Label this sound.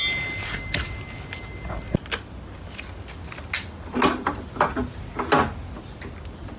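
cordless drill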